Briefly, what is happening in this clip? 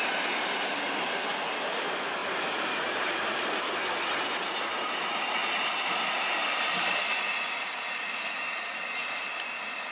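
Freight train hauled by an ET22 electric locomotive passing close by, its wagons rumbling and wheels clicking over the rail joints.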